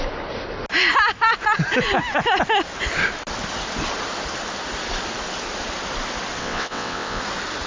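Steady rushing outdoor noise picked up by a lapel microphone without its wind muff. About a second in, a loud burst of high calls that bend up and down in pitch lasts for about a second and a half.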